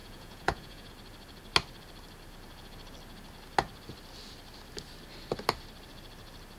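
Computer mouse clicking: about six sharp single clicks a second or two apart, the last two in quick succession, over a faint steady hiss.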